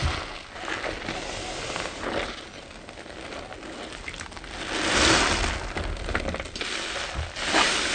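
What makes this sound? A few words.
sponge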